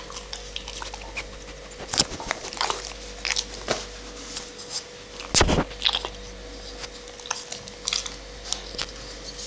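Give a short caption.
Newfoundland puppy crunching dry kibble it has worked out of a rubber Kong toy, with scattered small clicks and two sharp knocks.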